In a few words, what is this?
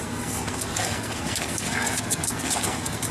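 electrical tape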